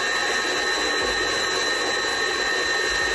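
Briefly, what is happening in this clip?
KitchenAid Artisan stand mixer running steadily, its beater turning through chiffon cake batter in the steel bowl, with a constant high motor whine over the mechanical noise.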